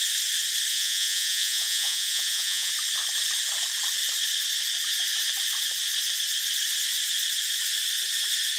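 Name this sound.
insects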